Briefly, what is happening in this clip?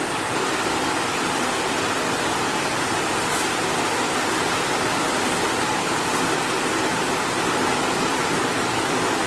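Steady, even background noise like a running fan, with no speech.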